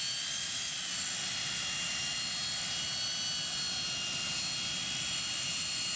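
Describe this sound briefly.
AV-8B Harrier II's Rolls-Royce Pegasus turbofan.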